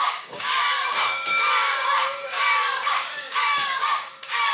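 Small crowd with high children's voices shouting a repeated chant, about two shouts a second.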